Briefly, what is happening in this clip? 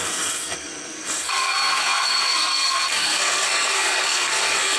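Steel fabrication sounds.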